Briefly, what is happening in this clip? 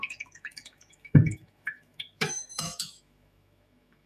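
Hot fruit infusion poured from a pot through a wire-mesh sieve into a plastic measuring jug, splashing and trickling unevenly, with a couple of sharp knocks.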